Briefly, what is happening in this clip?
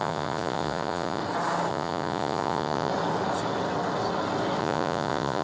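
Steady road, tyre and wind noise of a police cruiser travelling at about 130 to 140 mph, heard through the in-car microphone, with a few brief clicks or knocks.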